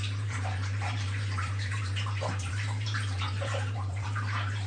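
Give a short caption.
Aquarium water splashing and dripping in small irregular drops.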